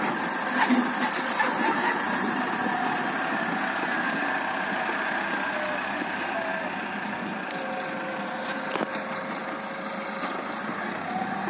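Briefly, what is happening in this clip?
Diesel engine of a compact Long King wheel loader running steadily while the machine works, its note shifting slightly up and down.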